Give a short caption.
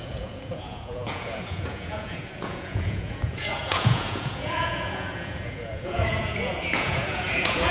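Badminton rally.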